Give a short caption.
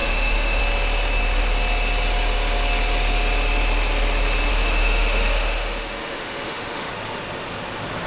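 Heavy diesel farm machinery running.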